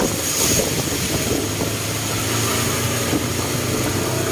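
Speed boat engine running steadily under way, heard from aboard with a rush of wind and water. Its low hum settles into a steady pitch about one and a half seconds in.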